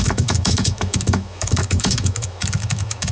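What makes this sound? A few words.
keyboard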